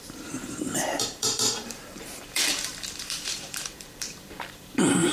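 A metal spoon and dishes clinking as they are handled, a few sharp clicks a second or so apart, with a louder, fuller noise near the end.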